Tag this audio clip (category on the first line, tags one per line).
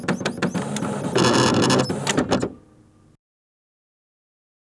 Sound effects > Other
Olympus
Test
VP-20